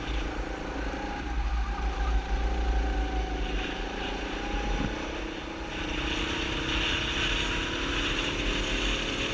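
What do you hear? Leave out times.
Racing kart engine heard from onboard, its revs climbing on the straights and dropping back into the corners several times over, with a heavy rumble of wind on the microphone.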